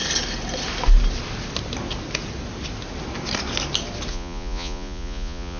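Small folded paper slips rustling and shifting in a glass jar as one is picked out and unfolded. Faint scattered crinkles and small clicks, with a soft low thump about half a second in.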